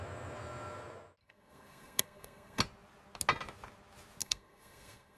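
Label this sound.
hand tools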